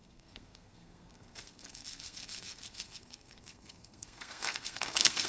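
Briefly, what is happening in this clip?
Sheet of parchment baking paper being lifted, folded and laid down, crinkling and rustling in irregular bursts.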